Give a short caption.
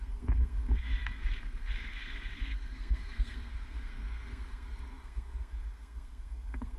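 Wind buffeting the camera microphone on a tandem paraglider in flight: a steady low rumble with patches of rushing hiss and a few sharp knocks.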